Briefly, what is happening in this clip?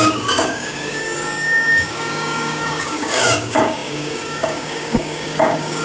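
Electric centrifugal juicer running and grating peach and carrot pieces pushed down its feed chute. The motor's whine dips and recovers several times as each load of fruit hits the spinning grater, with sharp knocks as pieces are pressed in.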